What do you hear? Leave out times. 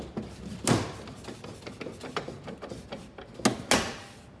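Irregular plastic clicks and knocks from working a Thule roof box's Power-Click quick-mount fittings on the roof bar.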